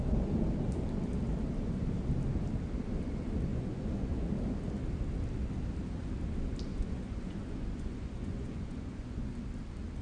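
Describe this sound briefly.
Thunder rumbling over steady rain.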